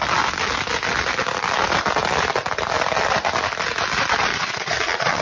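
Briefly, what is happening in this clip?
A Zena 3000-shot 0.5-inch XL celebration cracker roll going off: a continuous, rapid rattle of firecracker bangs at a steady, loud level.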